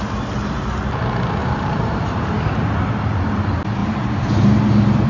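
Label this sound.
car engine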